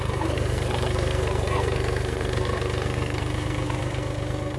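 Powertrac Euro 50 tractor's diesel engine idling with a steady, even low beat.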